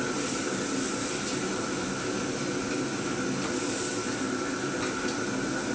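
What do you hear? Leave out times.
Steady loud rushing of a commercial gas wok burner running at full flame under a wok of simmering sauce, with kitchen extraction noise.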